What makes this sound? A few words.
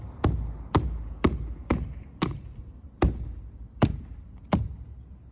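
branch on canvas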